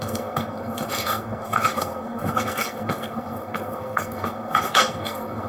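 Chef's knife slicing raw chicken breast fillet on a wooden cutting board: irregular soft taps of the blade striking the board, with a few sharper knocks, the loudest about four and a half seconds in.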